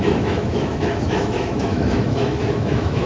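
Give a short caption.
Narrow-gauge steam train pulling its coaches slowly past.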